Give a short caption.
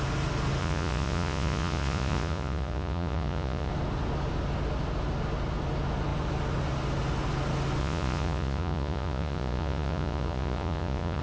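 Helicopter in flight: a loud, steady drone of engine and rotor, a constant deep hum over rumble and hiss.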